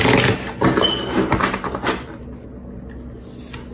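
Tarot cards being shuffled and handled: a loud riffle of the deck at the start, then several shorter card flicks and taps over the next two seconds.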